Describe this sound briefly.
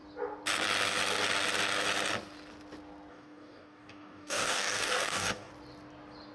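Stick arc welding.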